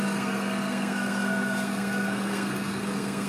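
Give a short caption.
Steady low hum of air-conditioning and ventilation inside a parked airliner cabin, with a few faint clicks and knocks.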